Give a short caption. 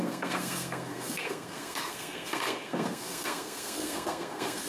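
Metal spatula scraping and knocking against a brass kadai as thick, crumbly khoya is stirred and scraped out of it. Irregular clanks and scrapes keep coming throughout.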